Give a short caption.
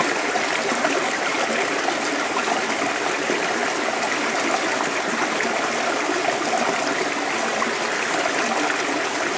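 Shallow rocky stream running, a steady sound of flowing water.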